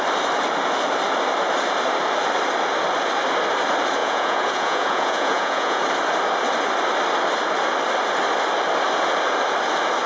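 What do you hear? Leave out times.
Container freight train hauled by a Siemens ES64F4 electric locomotive rolling past.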